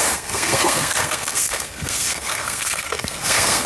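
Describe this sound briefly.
Water splashing as a hooked trout thrashes at the surface and is scooped into a landing net: a run of irregular splashes.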